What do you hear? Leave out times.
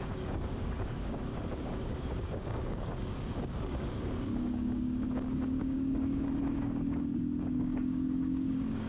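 Yamaha Lander 250 single-cylinder engine running while riding, under heavy wind rush on the microphone.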